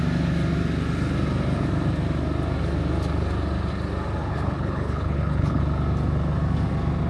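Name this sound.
truck engine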